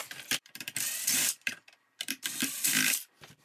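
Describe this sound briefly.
Stock receiver and steering servo being pulled out of a small plastic RC boat hull by hand: irregular plastic clicks, rattles and scraping, in several bursts.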